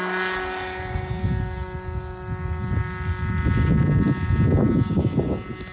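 An OS 75AX two-stroke glow (nitro) engine on a model airplane runs at a steady, even pitch as the plane climbs out after takeoff, its drone slowly fading with distance. From about a second in, gusts of wind buffet the microphone with a loud, uneven low rumble that swamps the engine in the middle and dies away near the end.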